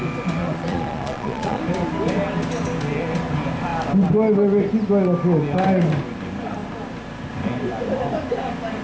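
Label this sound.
voices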